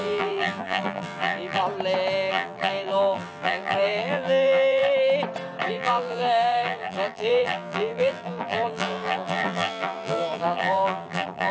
Alokaleka Thai Beach Today we have LiveMusik
Trat, Thailand